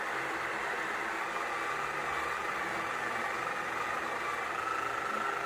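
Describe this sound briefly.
Small electric motor of a mini pottery wheel running steadily, with a faint whine that wavers slightly in pitch.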